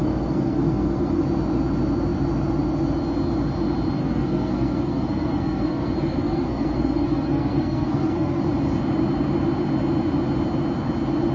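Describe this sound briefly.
Airliner cabin noise: the steady sound of the engines and rushing air heard inside the passenger cabin, heaviest in the low range, with a faint high whine above it.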